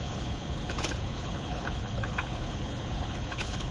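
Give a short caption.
Steady low background hum with a few faint light clicks and ticks as a camshaft is slid by hand out of an AMC 360 V8 block, its lobes knocking lightly against the cam bearings.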